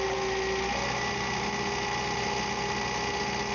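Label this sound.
skid steer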